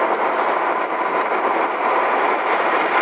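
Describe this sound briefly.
Steady tyre and road noise of a moving car, heard from inside the cabin.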